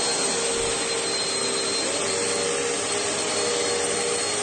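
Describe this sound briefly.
Upright vacuum cleaner running steadily as it is pushed over a rug.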